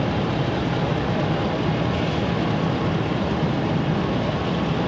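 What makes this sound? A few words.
construction machinery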